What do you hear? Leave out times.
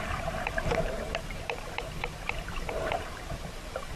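Water moving around an underwater camera housing: a low rumble with a muffled, patchy middle band.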